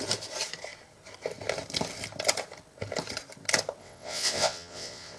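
Cardstock being handled and folded by hand: irregular rustling and crinkling with small, sharp clicks and taps.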